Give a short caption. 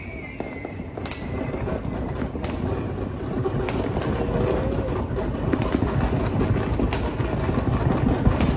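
Fireworks going off.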